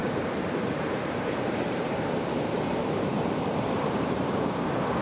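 Ocean surf breaking and washing over the shallows, a steady rushing roar of white-water.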